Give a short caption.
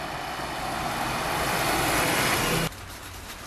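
Street traffic with a city bus passing close by.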